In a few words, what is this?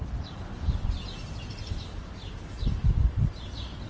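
bird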